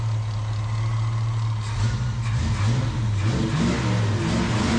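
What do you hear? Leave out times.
International Harvester Travelall V8 running through a new X-pipe and Flowmaster muffler, idling smooth as a sewing machine.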